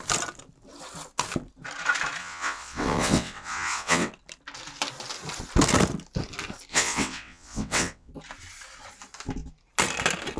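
Plastic toys and packaging being gathered up and cleared off a tabletop by hand: an irregular run of clattering knocks and rustling.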